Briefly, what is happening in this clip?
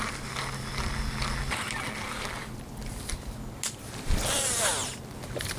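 Baitcasting rod and reel handled and cranked.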